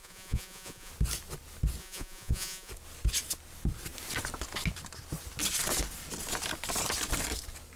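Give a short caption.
Sheets of paper and card being handled and slid across a cutting mat: rustling and scraping.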